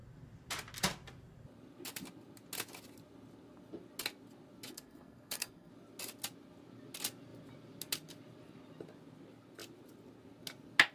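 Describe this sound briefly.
Sharp clinks and knocks of glass and ceramic kitchenware being handled.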